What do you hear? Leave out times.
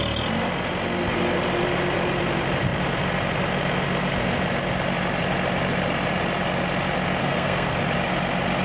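Case 580L backhoe's four-cylinder diesel engine idling steadily.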